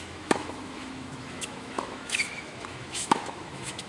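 Tennis rally: a ball struck by rackets, three sharp hits about a second and a half apart, with lighter knocks of the ball bouncing between them.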